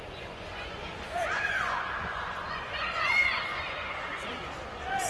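Shouted calls from youth soccer players and spectators during play under an air-supported sports dome, with a high call about a second in and another about three seconds in, over a steady low hum.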